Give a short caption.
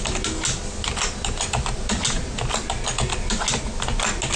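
Typing on a computer keyboard: a few scattered key clicks.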